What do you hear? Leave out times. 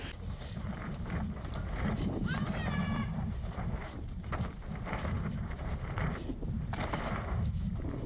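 Wind rushing over a mountain-bike action camera and knobbly tyres rolling fast over a dirt trail, a loud steady rumble.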